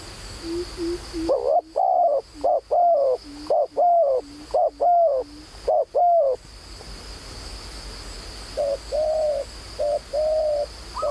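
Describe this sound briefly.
Spotted dove cooing.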